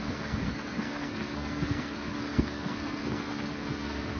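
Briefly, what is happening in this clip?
A boat's engine running steadily under way, giving an even hum, with wind buffeting the microphone.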